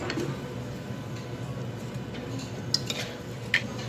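Cutlery clinking against dishes over a steady background hum, with two sharp clinks about three seconds in and again almost a second later.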